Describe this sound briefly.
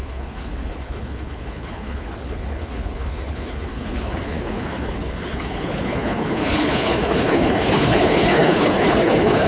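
A New York City subway train running along the track.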